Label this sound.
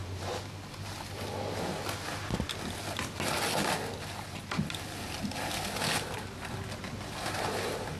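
rustling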